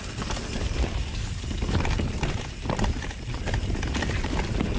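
A mountain bike clattering down a rough dirt trail: irregular knocks and rattles from the bike as its wheels go over roots and rocks, over a steady low rumble of tyres and rushing air. The sharpest knocks come about two and three seconds in.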